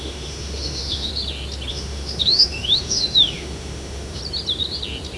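Songbirds chirping and twittering in quick rising and falling notes, over a faint steady low hum.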